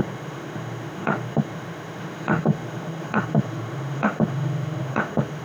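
Computer mouse button clicking about once a second, each click a quick pair of ticks (press and release), as polygon vertices are placed one after another.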